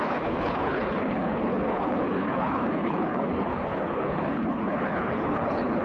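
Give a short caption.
Twin General Electric F404 turbofan engines of an F/A-18C Hornet, a loud, steady jet roar as the fighter flies past in its display.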